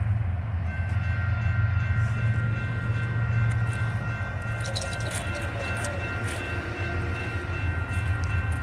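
Railroad grade crossing warning bell starts ringing about half a second in, a fast, steadily repeating ding, over a deep steady low rumble.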